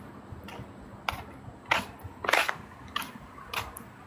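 Footsteps of someone walking: a short, sharp tap a little under twice a second, starting about a second in, over faint outdoor background noise.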